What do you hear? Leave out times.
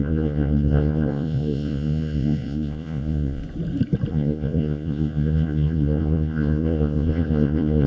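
Muffled underwater water noise picked up by a camera inside its waterproof housing: a dense low rumble with gurgling.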